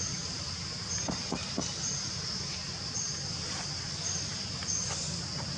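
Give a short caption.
Outdoor forest ambience.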